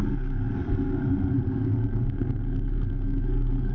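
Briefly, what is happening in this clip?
Motorcycle engine running steadily at road speed, with wind rushing over the bike-mounted camera.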